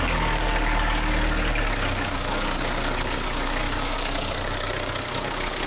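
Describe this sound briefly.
Renault 1.9 diesel F8Q engine just started.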